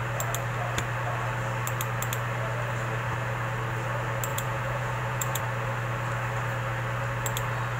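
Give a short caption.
Scattered light clicks of a computer mouse over a steady low hum and hiss.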